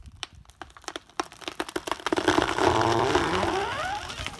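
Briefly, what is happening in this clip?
A large conifer felled by chainsaw, falling.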